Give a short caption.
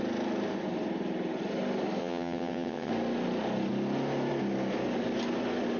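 Motorcycle engine fitted to a small tractor running under way.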